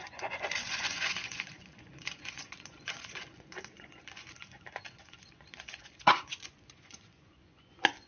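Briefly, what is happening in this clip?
Birdseed poured from a bowl into a plastic bottle-bottom feeder tray.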